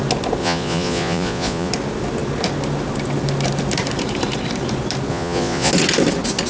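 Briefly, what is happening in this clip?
Wires, a small screwdriver and a plastic screw terminal block being handled as the wires are fitted into a relay module: faint scattered clicks and rustles.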